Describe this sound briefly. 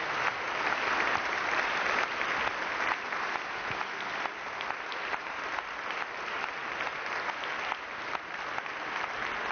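A large audience applauding: dense, continuous clapping that never breaks off.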